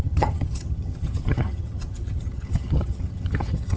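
Scattered light clicks and rustles of paper tape being handled and pressed onto an 18650 lithium battery, over a steady low hum.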